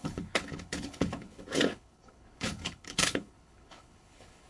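Sharp clicks and clatters, about six spread over a few seconds: a screwdriver being picked out from among other hard objects and handled, to turn the side-panel lock of a tower server.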